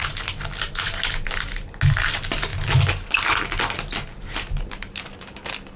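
Panini Mosaic soccer trading cards and their pack wrapper being handled, crinkling and rustling with many short scratchy clicks that grow quieter near the end.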